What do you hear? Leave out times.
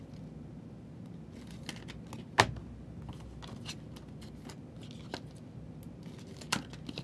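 Football trading cards being handled by hand: faint scattered clicks and snaps as cards are flicked through and set down, with about five louder snaps spread through.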